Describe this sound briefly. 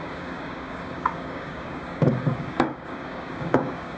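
Hands handling a droid dome: a couple of small clicks.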